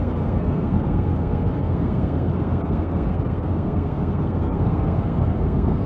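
Steady road and engine noise inside a vehicle's cab cruising on a paved highway: an even, low rumble of tyres and engine that does not change.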